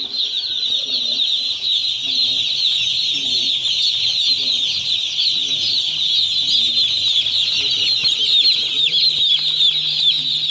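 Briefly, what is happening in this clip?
Hundreds of newly delivered chicks peeping together in a dense, steady, high-pitched chorus.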